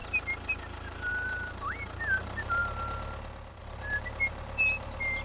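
Tractor engine idling with a steady low rumble. Short high whistled chirps come and go above it several times.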